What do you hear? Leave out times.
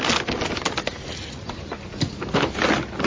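Paper shopping bag rustling in several short bouts as it is opened and rummaged through.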